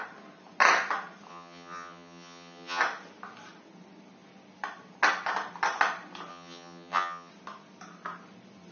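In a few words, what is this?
spoon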